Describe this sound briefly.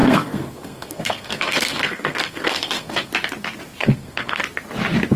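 Plastic treat packaging crinkling and rustling in irregular bursts of crackles as it is handled.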